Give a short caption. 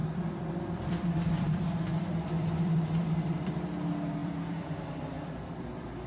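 Scania L94UB Wright Solar single-deck bus heard from inside the saloon: its nine-litre five-cylinder diesel engine pulls through a series of gear changes, the engine note repeatedly dropping and climbing again.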